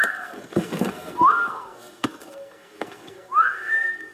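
Whistling: four short notes, each gliding up and then holding, the third one longer. Between the notes come a few sharp knocks and taps as cardboard card boxes are handled and set down.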